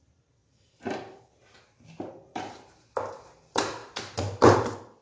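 Square metal baking tin filled with cake batter knocked against the counter about ten times: sharp knocks with a brief ring, coming faster and louder toward the end.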